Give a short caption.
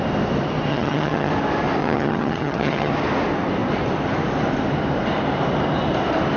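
New York City subway train coming into a station, a loud steady rumble of the train on the rails.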